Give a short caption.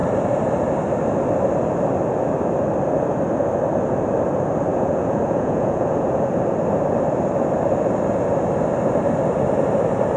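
Water spilling over a low dam into churning whitewater, a steady rushing.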